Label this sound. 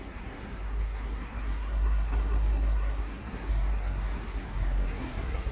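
road traffic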